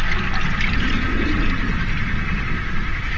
Lijnbaan, Den Haag - hydrophone rec from the bridge
Mic/Recorder: Aquarian H2A / Fostex FR-2LE
trams rumbling - a tour boat passing by